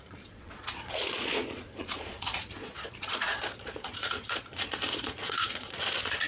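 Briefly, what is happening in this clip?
Eating panipuri: crisp, hollow puri shells crunching between the teeth, with wet chewing of the water-filled shells.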